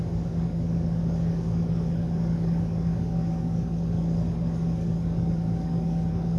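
Steady low hum with a faint even hiss, unchanging throughout.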